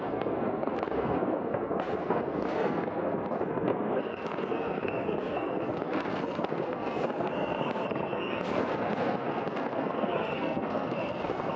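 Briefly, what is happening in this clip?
Many fireworks and firecrackers going off all over a city at once, heard from a distance: countless bangs and crackles overlapping into one unbroken din, with sharper cracks standing out throughout.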